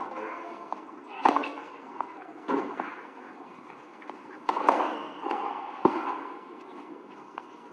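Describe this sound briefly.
Tennis rallies on a clay court.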